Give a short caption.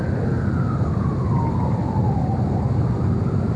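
A distant siren wailing, its pitch rising and falling slowly, over a steady low outdoor rumble.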